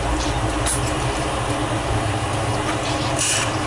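Glassworking bench torch burning with a steady hiss, with two brief high scrapes, about half a second in and near the end.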